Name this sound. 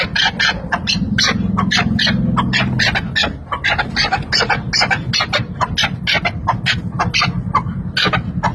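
partridge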